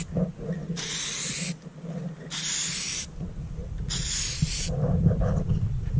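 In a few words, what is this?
spray can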